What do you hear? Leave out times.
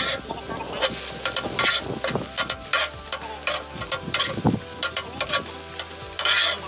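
A metal spatula scraping and clacking on the steel top of a Blackstone 22-inch griddle as it turns and chops fried rice with egg, the food sizzling underneath. The strokes come in quick, irregular runs of sharp clacks.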